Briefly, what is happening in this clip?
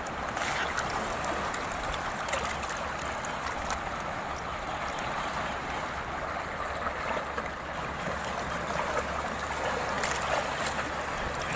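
Shallow sea water washing among rocks: a steady, even hiss, with a few faint clicks scattered through it.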